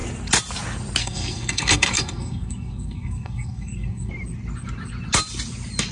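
Two sharp shots from an FX pre-charged pneumatic air rifle, about five seconds apart, with a quick run of fainter clicks a little over a second after the first shot.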